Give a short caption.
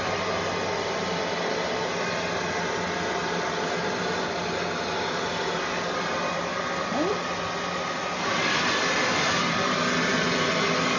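Handheld hair dryer blowing steadily on wet acrylic paint on a glass pane, pushing the paint across in a Dutch pour.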